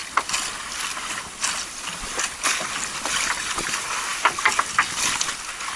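Water sloshing and splashing against the hull of a small paddled outrigger boat, with a scattered handful of sharp light knocks.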